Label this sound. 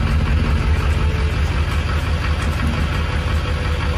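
truck engine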